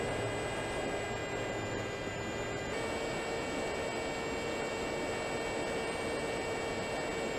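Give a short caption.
Electric motor and propeller of a Wing Wing Z-84 flying wing whining steadily in flight, heard from the onboard camera with wind rushing over the microphone.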